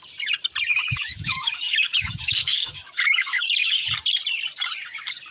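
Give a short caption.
A flock of caged Java sparrows, white and grey, chirping and twittering in short, rapid notes almost without pause.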